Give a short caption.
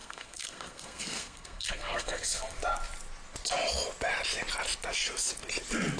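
Close-miked chewing and mouth sounds.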